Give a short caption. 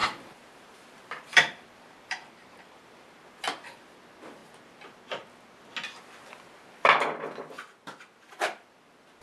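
Small metal parts clinking and tapping while ignition coils on an aluminium mounting plate are handled and fitted on top of a motorcycle engine. It is a string of sharp, irregular clicks and clanks.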